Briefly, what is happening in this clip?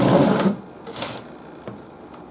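Small handling noises at a workbench.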